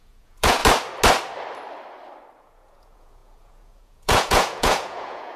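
Glock pistol firing two fast strings of three shots, the first about half a second in and the second about four seconds in, each shot trailing off in echo.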